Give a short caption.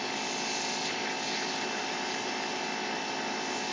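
A pressure washer rated at about 4,200 PSI, with a 0-degree red nozzle, blasting a jet of water into a pumpkin's rind to cut an eye.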